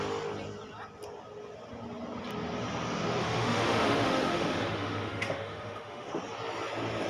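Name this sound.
traffic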